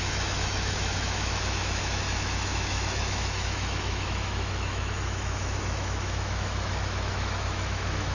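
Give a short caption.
Narrowboat's diesel engine idling with a steady low throb, under a constant rush of water pouring through the lock gate paddles to fill the lock.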